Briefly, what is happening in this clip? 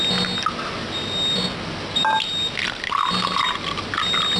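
Refrigerator-freezer door-open alarm sounding repeated short high beeps, because the freezer door has been left open.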